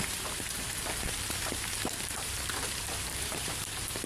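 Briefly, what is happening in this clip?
Steady rain falling on a wet surface.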